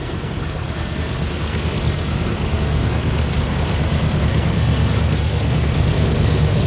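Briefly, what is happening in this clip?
Lead GE diesel locomotives of a freight train approaching under heavy throttle, their engines working hard with a deep rumble that grows steadily louder as they near.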